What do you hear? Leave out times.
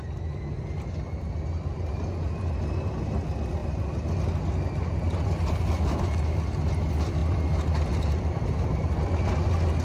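Test Track ride vehicle running at high speed on the outdoor loop during the power test, with loud wind rush and heavy buffeting on the microphone.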